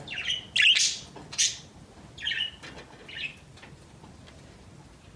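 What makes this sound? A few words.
budgerigar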